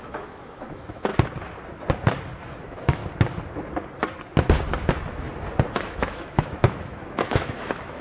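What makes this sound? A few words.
fireworks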